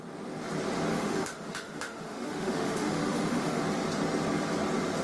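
A hand hammer striking a hot 20 mm by 3 mm steel flat bar on an anvil to bend it, a few sharp, irregularly spaced blows over a steady background noise.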